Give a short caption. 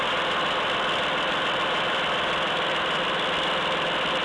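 Automatic pocket tissue making machine running, a loud, steady mechanical noise with a constant hum and no pauses.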